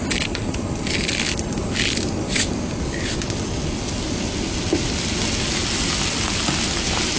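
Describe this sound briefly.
Scrambled eggs sizzling in a frying pan on a canister camp stove, a steady hiss with a spatula scraping the pan a few times.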